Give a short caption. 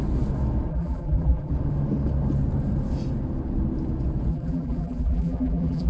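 Toyota Hilux pickup being driven.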